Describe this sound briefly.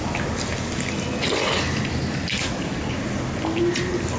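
Eating with the hand: chewing, and dal and rice being mixed by hand on a steel plate, with a few sharp clicks.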